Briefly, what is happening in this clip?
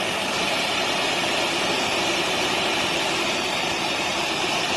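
Jet turbine noise from a Boeing 737 airliner standing on the apron: a steady high whine over an even rush that does not change.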